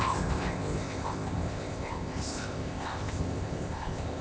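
Steady loud rush of wind buffeting a phone microphone, heaviest in the low end, with faint short high chirps about once a second.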